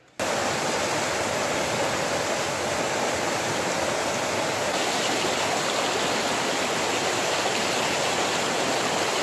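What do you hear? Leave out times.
Fast-flowing, muddy river rushing over rocks.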